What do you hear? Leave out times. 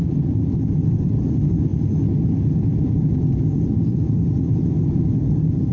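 Steady cabin rumble of a Boeing 777-200 climbing after takeoff: engine and airflow noise heard from inside the passenger cabin, deep and unchanging.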